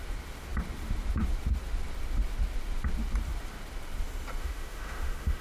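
A handful of sharp, irregular clicks and knocks from metal climbing hardware and rope being handled, over a steady low rumble.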